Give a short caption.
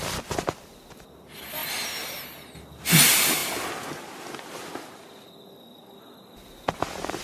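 Audio-drama foley: several separate bursts of rustling and breathing.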